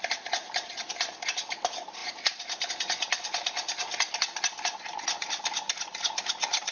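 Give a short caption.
A spoon beating sugar with a splash of the first espresso in a small stainless steel pitcher: rapid, continuous clinking strokes against the metal sides, whipping it into the sugar foam (espumita) for Cuban coffee.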